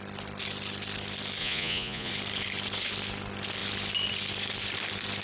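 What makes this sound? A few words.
paper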